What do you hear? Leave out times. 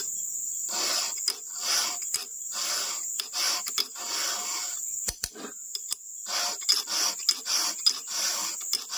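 A file rasping across the cutters of a chainsaw chain, sharpening a chain that has gone dull.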